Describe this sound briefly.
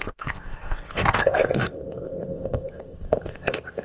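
Water splashing and gurgling around a camera carried by a swimmer moving through the water, with many sharp knocks.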